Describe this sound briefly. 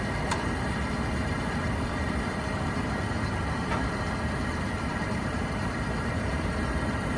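Steady rooftop background hum with wind noise.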